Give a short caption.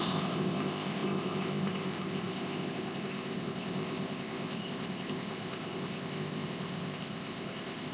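Engine of a weed harvester boat running steadily, with a few passing stretches of higher hiss.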